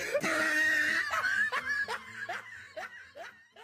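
Repeated bursts of laughter, loud at first with a noisy rush under it in the first second and a half, then thinning out and fading after about three seconds.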